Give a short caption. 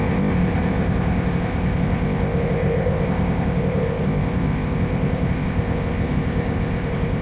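1991 Mercedes-Benz O 405 city bus running under way.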